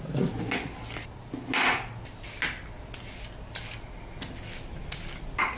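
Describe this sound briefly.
Chef's knife chopping carrot and green onion on a plastic cutting board: irregular sharp knocks.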